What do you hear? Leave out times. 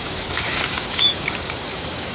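Steady high-pitched insect chorus in the background.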